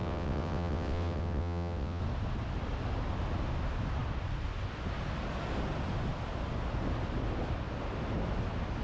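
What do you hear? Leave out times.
Ocean surf washing and breaking over rocks along the shore, a steady rushing wash, with wind rumbling on the microphone.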